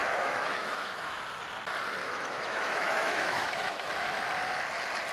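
John Deere compact tractor's diesel engine running under load as its front loader carries a log, heard as a steady, noisy drone.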